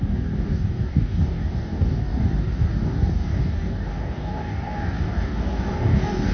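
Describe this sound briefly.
Road vehicle noise: a steady low rumble.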